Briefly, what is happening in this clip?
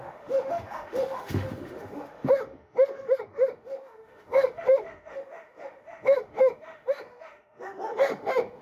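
Many dogs barking and yipping over and over, several at once, in quick runs with a few brief lulls.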